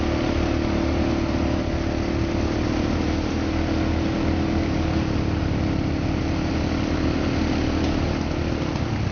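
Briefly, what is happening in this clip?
ATV engine running under way, its pitch rising and falling a little with the throttle.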